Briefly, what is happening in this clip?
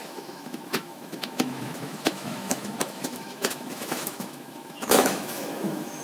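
A key scraping along packing tape on a cardboard box, slitting it open with scattered small scratches and clicks.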